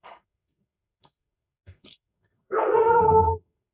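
A pet dog barks once, a single drawn-out bark lasting nearly a second about two and a half seconds in, after a few faint short clicks.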